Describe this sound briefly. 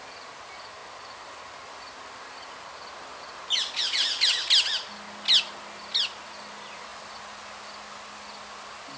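Rose-ringed parakeets giving sharp, shrill squawks in two bouts.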